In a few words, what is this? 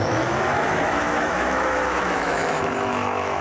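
race car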